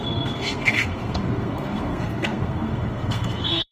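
A metal spoon scraping and clicking a few times against a ceramic plate as jam is spread on a puri, over steady low background noise.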